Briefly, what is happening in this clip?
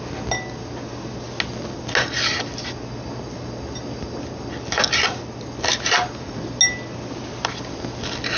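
Chef's knife chopping raw shrimp on a plastic cutting board: faint, sharp taps of the blade striking the board at an irregular pace, in small clusters with pauses between.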